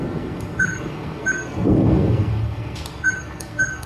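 Smart door lock's touch keypad beeping once per key press as a code is entered: four short, high beeps, two in the first second and a half and two more after three seconds. A muffled low noise swells briefly about two seconds in.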